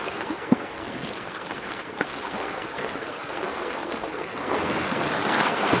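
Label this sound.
sound effect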